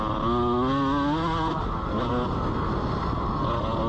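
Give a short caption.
Honda CR125 single-cylinder two-stroke motocross engine revving hard under the rider, its pitch warbling quickly up and down as the throttle is worked over the track.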